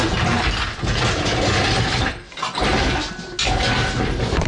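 Engine hoist and its chain rattling and clanking as the hoist is pulled back with the twin-turbo VG30DETT engine hanging from it, in two long stretches with a few sharp clicks near the end.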